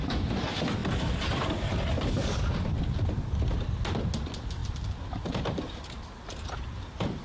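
Scattered sharp clicks and knocks at irregular intervals over a steady low rumble, with a hissing noise in the first few seconds.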